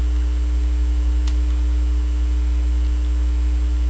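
Steady low electrical mains hum with a fainter steady tone above it, and one faint click about a second in.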